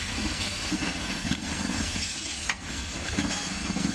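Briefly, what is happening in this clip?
Freight train of open gondola wagons rolling past behind a VL11 electric locomotive. The wheels squeal in several steady high tones, over a low rumble and clatter as they cross the rail joints.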